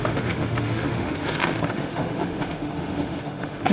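Pot of coconut-milk vegetable soup with katuk leaves and spinach bubbling on the boil, with small crackling pops, as thick coconut milk is poured in. A couple of sharp clicks near the end.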